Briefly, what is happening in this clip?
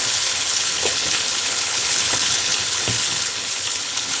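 Sliced onions, green chillies and spice paste sizzling in hot mustard oil in a metal karahi, stirred with a steel spatula. The spatula scrapes the pan steadily and gives a few sharp knocks against it.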